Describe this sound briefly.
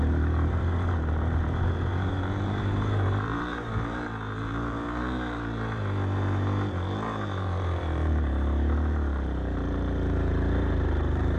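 Yamaha XTZ 250 Ténéré's single-cylinder engine revving hard as the motorcycle climbs a soft sand dune, its pitch rising and falling with the throttle.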